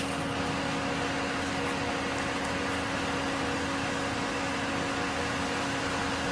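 Tow truck's winches running in a steady mechanical hum with a steady whine as they drag a Ford E350 cab chassis out from under its box. There is a single short click about a third of half a second in.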